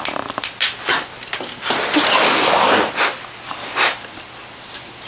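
Yellow Labrador puppy nosing about on a wooden deck: a run of sharp clicks and taps, then a long breathy sniff about one and a half seconds in.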